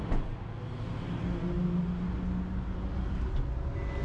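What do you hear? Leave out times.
Low, steady rumble of a vehicle engine and traffic running nearby.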